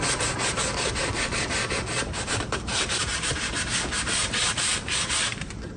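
Sanding sponge rubbed by hand back and forth along a wooden bookcase base, about four quick scratchy strokes a second, stopping near the end. The old finish has been stripped with lacquer thinner, and this sanding takes out scuffs before shellac goes back on.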